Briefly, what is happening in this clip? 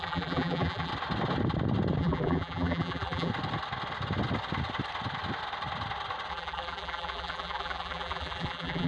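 Farm tractor's diesel engine running steadily as it tows a trailer. Low rumbling bursts come several times.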